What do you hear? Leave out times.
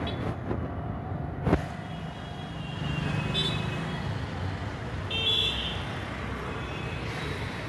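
Street traffic noise: auto-rickshaw and motor-scooter engines running past, with a few short horn toots.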